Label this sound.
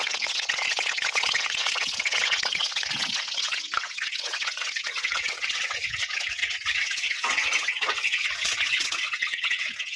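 frying oil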